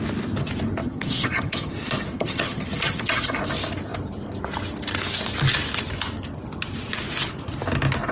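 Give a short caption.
A sheet of paper being folded and creased by hand against a table: irregular crinkling rustles and short, sharp crackles as the folds are pressed flat.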